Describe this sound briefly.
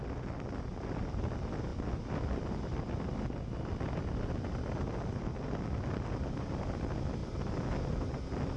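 Steady wind rushing over the microphone of a camera riding on a Yamaha Fazer motorcycle at road speed, with the bike's inline-four engine and its tyres on the wet road running underneath.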